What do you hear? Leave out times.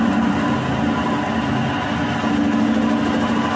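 Capstan lathe running with its spindle turning, a steady machine hum with several held tones.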